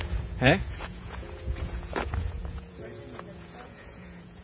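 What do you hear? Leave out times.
Footsteps of hikers walking along a dirt forest trail.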